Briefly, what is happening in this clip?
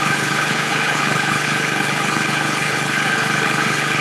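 Electric-start petrol generator running steadily under load, charging a 12 V battery bank after it has started automatically on low battery voltage.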